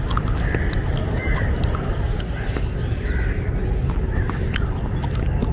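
Outdoor ambience of wind rumbling on the microphone, with a few short faint distant calls and light scattered clicks.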